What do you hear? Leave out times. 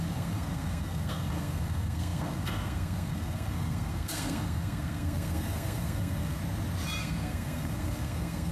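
Steady low rumble of a commercial kitchen's fans and machinery.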